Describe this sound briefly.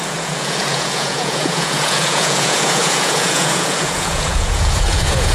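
Small sea waves washing and breaking over shore rocks.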